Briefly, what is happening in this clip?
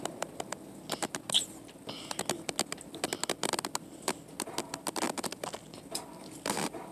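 A child drinking from a plastic sippy cup: a run of irregular wet sucking clicks and crackles at the spout.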